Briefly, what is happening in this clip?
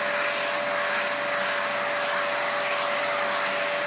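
Vacuum cleaner running steadily with its hose nozzle drawing at a cat's fur: an even rush of air over a steady motor whine.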